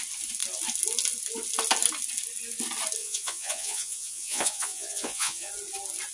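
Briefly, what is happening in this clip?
Fried eggs sizzling and crackling in bacon grease in a cast iron skillet, with a steady hiss and frequent sharp pops, the burner under it just switched off.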